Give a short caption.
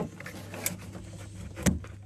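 Irregular metallic clicks and rattles of the pressure relief valve's retaining clip and brass fittings being worked loose by hand on a combi boiler, over a steady low hum.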